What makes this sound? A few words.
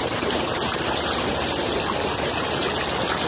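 running water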